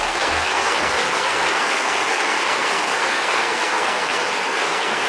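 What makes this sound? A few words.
applause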